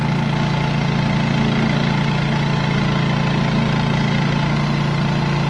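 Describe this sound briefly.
Small gasoline engine of a Range Road RR5026 portable bandsaw sawmill running steadily while the band blade saws through a log.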